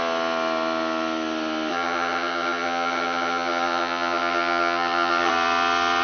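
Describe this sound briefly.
Racing motorcycle engine at full effort, heard from on board: the revs sink and climb through the corners, with several sudden jumps in pitch at gear changes, over a steady rush of wind.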